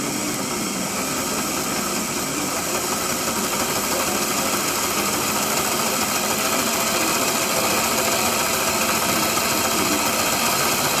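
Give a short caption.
Model GWR 5600 class tank locomotive running on a rolling road.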